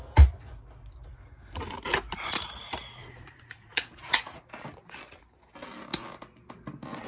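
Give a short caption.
A series of knocks, clicks and rattles.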